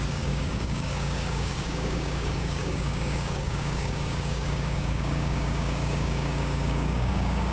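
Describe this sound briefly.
Engine-driven pressure washer running steadily, with the hiss of its high-pressure water spray striking the truck's wheels and trailer; the engine note shifts a few times.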